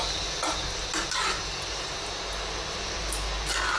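Metal spoon mixing cooked rice in an aluminium pressure cooker, with a few short scrapes and knocks against the pot: a couple in the first second and a half, then a cluster near the end.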